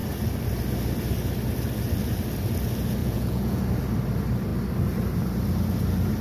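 Boat's engine running steadily while under way, with wind on the microphone.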